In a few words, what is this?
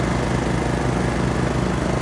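riding mower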